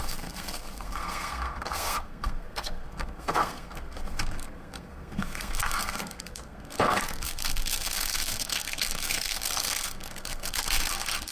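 Plastic wrapping on a box and pack of trading cards crinkling and tearing as it is ripped open by hand. The crackling is heaviest for a few seconds just past the middle, with a few sharper snaps along the way.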